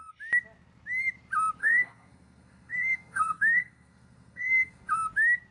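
White-rumped shama (murai batu) singing: a clear whistled phrase of an arched note, then a short lower note sliding up into a high held note, repeated three times.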